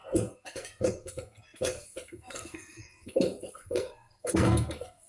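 Short, scattered knocks and clicks of a lidded steel kadai and its glass lid being handled as the pan is lifted off a gas stove and set down, the loudest knock coming about three-quarters of the way through.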